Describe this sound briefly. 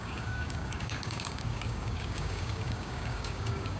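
A cat crunching dry kibble: irregular sharp crunches and clicks over a steady low background rumble.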